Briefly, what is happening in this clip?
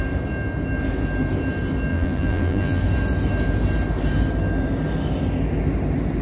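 Diesel-hauled freight train approaching, the locomotive's low rumble growing steadily louder.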